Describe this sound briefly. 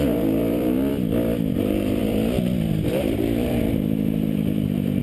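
Motocross bike engine revving hard under the rider.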